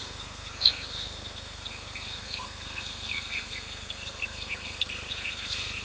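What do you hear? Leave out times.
Small birds chirping and calling, many short high chirps over a faint steady background hiss.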